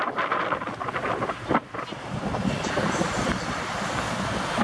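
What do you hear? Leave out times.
Wind buffeting the camera microphone in gusts, rising and falling in loudness, over the wash of surf breaking on the shore.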